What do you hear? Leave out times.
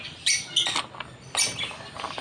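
Caged lovebirds and parakeets chirping and squawking in sharp, short calls.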